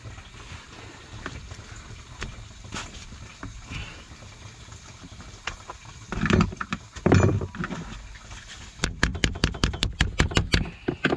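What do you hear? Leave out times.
Hands handling white Speedfit plastic pipe and push-fit fittings.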